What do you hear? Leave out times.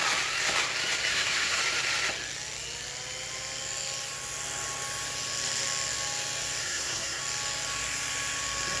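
Angle grinder with a brush wheel working a pine slab.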